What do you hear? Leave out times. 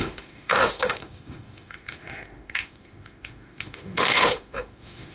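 Small hard-plastic lip gloss containers and their packaging being handled and opened: four short clattering, crackling bursts with faint clicks between.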